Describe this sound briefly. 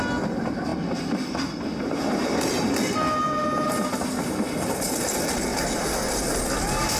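Train running on the rails.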